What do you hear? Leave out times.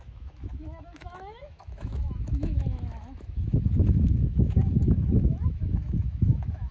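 Horse walking on sandy dirt, dull hoof thuds, with faint voices.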